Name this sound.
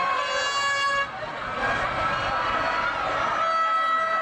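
horn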